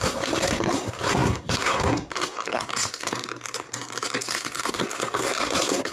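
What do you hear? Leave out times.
Clear plastic blister packaging and cardboard of an action-figure package being torn open and handled.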